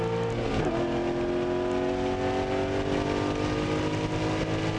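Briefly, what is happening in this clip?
Race car's engine heard from inside the cabin, run hard around a track.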